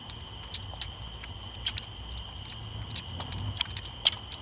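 Light, irregular metal clicks and clinks as cam followers (rocker arms) are lifted out of a Chrysler Pentastar 3.6L V6 cylinder head and gathered together in a gloved hand, with one sharper click near the end.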